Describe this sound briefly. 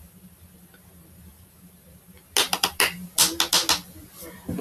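Makeup brush and eyeshadow palette being handled.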